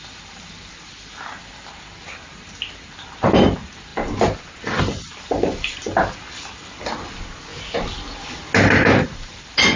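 Wooden spatula stirring chicken hearts in a frying pan, scraping and knocking against the pan several times, with a louder cluster of knocks near the end.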